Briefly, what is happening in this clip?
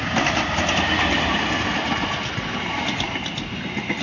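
CC203 diesel-electric locomotive hauling a passenger train past at close range.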